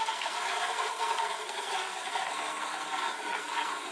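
Small DC motors of a D2-6 kit robot car running steadily, a whir from its motors and wheels as it drives round in circles on a tiled floor.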